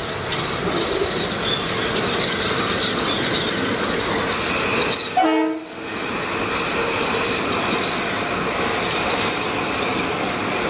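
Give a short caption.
Metro-North electric commuter train running past along the platform: a steady, growing rush of wheels on rail with high wheel squeal.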